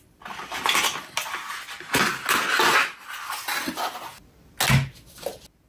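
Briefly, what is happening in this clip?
Side cutters snipping through plastic cable ties, each cut a sharp single snap.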